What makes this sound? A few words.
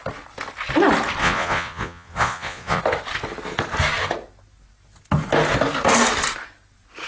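cardboard box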